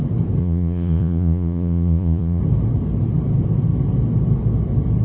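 Steady low background rumble of room tone, even throughout with no distinct sounds in it.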